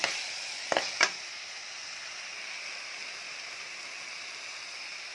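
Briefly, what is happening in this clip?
Onion-tomato masala with freshly added chopped tomatoes frying in oil in a metal kadai, sizzling steadily.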